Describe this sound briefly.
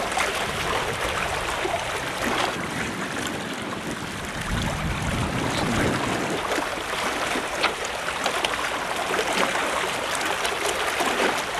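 Sea waves washing against a seawall.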